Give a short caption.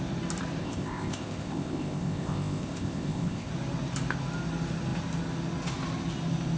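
Supermarket ambience.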